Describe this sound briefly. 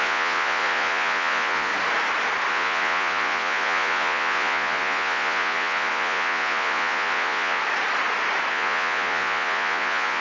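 Audience applauding, breaking out all at once and holding steady.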